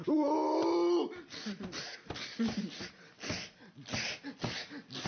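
A person's voice making fight noises: a held cry lasting about a second, then a quick run of short, breathy grunts and mouth-made hit sounds, about two to three a second.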